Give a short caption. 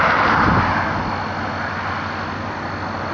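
Wind and road noise while riding on a motorcycle.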